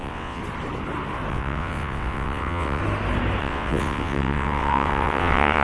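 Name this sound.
vehicle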